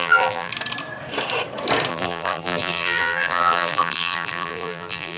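Ratchet wrench clicking in irregular runs as it turns a bolt on a generator's alternator housing.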